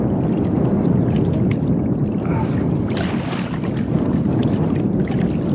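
Conger eel splashing and thrashing at the water's surface beside the boat while it is being unhooked, with the busiest splashing a little past the middle, over a steady low rumble of wind and water.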